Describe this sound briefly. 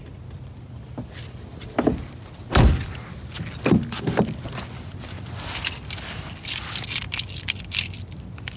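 Scattered clicks, knocks and thuds around a parked car.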